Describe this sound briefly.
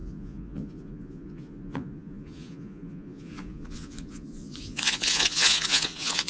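A trading-card pack wrapper being torn open and crumpled in the hands.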